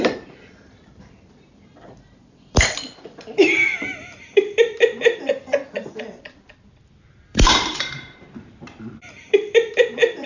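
Two sharp knocks about five seconds apart: a plastic opener being struck down onto the marble seal of a Ramune-style soda bottle. Each is followed by bursts of laughter.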